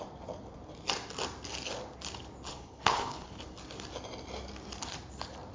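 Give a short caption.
A metal spoon clinking and scraping against a steel bowl at irregular intervals while grated bottle gourd is mixed with spices.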